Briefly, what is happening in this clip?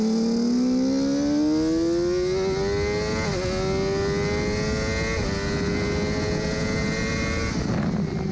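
Honda CBR1000RR-R Fireblade's inline-four engine under hard acceleration on track. It rises in pitch through the gears with brief steps at the upshifts.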